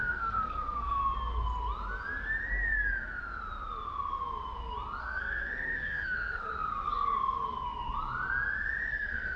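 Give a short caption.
Emergency vehicle siren in wail mode.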